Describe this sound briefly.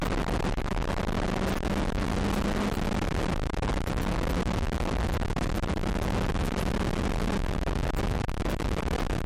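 Skip Barber open-wheel race car's engine running hard at speed, very loud.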